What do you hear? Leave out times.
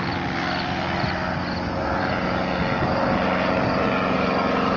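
Small propeller aircraft flying low overhead.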